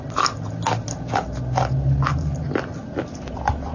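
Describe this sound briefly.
A person biting and chewing a lump of chalk close to the microphone.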